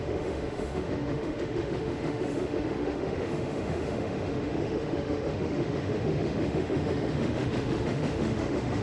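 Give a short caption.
A passing intermodal freight train's cars, loaded with containers and trailers, rolling by close at speed.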